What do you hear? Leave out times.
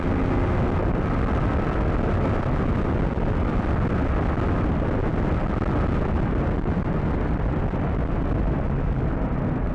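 Motorcycle engine running steadily at cruising speed under heavy wind rush on the microphone, the engine note shifting slightly in pitch.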